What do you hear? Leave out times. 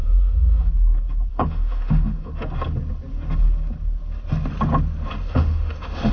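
Cast net being hauled hand over hand back into a small boat: water splashing and streaming off the mesh, with many short knocks and rattles, over a steady low rumble.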